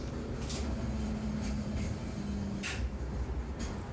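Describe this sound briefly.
Inside an LVS-86K articulated tram in motion.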